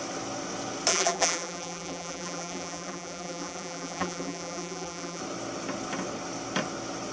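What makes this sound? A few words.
kitchen utensils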